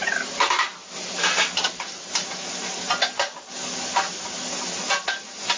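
Sliced onions sizzling in hot lardon fat in a large stainless-steel tilting pan. A long paddle stirs them, scraping and knocking against the metal pan at irregular intervals.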